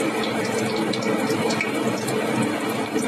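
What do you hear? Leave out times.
Gram-flour pakoras deep-frying in hot oil in a wok: a steady sizzle with small pops and crackles.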